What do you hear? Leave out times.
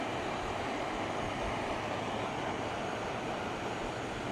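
Jetboil canister gas stove burner running: a steady, even roar of gas flame heating water in the stove's cup.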